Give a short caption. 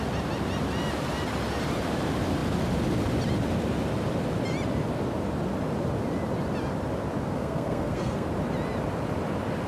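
Ocean surf breaking and washing up a sandy beach, with gulls calling over it.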